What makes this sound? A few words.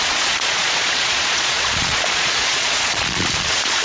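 rain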